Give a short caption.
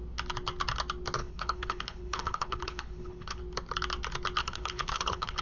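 Fast, continuous typing on a Varmilo VA87M tenkeyless mechanical keyboard with Gateron Black linear switches and stock PBT keycaps: a dense run of keystrokes with a few brief pauses.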